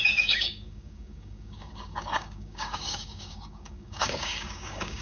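Recorded eagle call from the sound book's eagle button, played through its small toy speaker: a loud, falling screech that ends about half a second in. Soft paper rustles and handling noises from the book follow.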